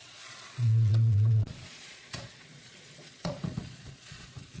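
Metal spatula scraping and clicking against a wok as fried rice is stir-fried, over a steady sizzle of frying. A loud low steady hum sounds for just under a second about a second in and stops abruptly.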